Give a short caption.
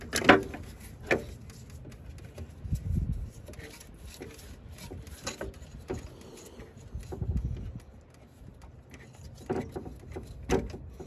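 Scattered clicks, taps and knocks of hands and tools working at radiator fittings and hoses under a car.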